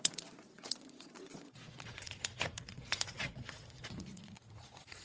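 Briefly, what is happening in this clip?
Hands squeezing, stretching and kneading slime.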